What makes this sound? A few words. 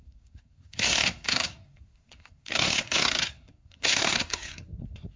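impact wrench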